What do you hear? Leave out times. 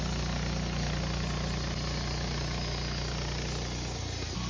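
Wood-Mizer LT15 Start portable band sawmill running steadily while its band blade cuts boards from a Douglas fir log.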